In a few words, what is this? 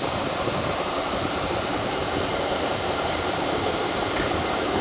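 diesel locomotive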